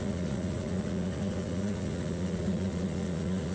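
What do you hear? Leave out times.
Heavy farm machinery in a maize silage harvest, its diesel engine running steadily at constant speed with a hiss over the engine hum.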